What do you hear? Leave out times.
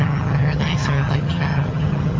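Steady low rumble of road and engine noise inside a moving car's cabin.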